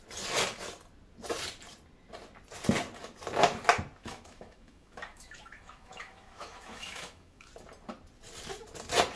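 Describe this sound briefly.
Vegetables for pickling being packed and pressed down by hand into a container: irregular squishing, rustling and light knocks.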